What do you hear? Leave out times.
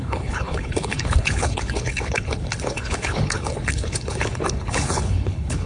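A monkey chewing and biting food at close range, a run of irregular crunchy clicks.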